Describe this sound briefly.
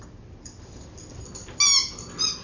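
Italian greyhound whining in short, high-pitched cries, repeated several times with pauses between.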